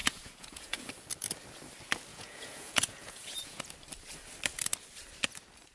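Irregular crisp clicks and crunches, about a dozen, some coming in quick little clusters, over a faint hiss.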